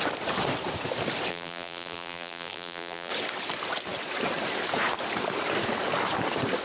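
Footsteps on loose rock and gravel, with packs and clothing pushing through bare alder branches: a continuous rustle and scrape broken by scattered twig snaps and clicks.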